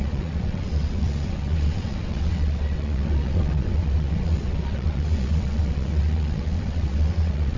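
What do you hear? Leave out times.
Steady low rumble of a GO Transit commuter train running along the track, heard from inside a passenger coach.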